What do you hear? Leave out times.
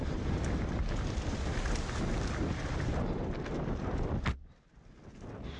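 Wind buffeting the camera microphone over the rattle and tyre noise of a mountain bike descending a dirt singletrack at speed.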